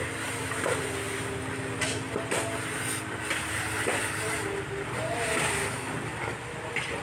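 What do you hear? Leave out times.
Hand tools knocking on soil and stones at a graveside.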